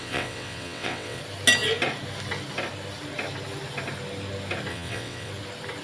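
Onion pakoras deep-frying in hot oil in a metal kadhai, sizzling steadily as they turn crisp and brown, while a steel ladle turns them and clinks against the pan about once a second, loudest about one and a half seconds in.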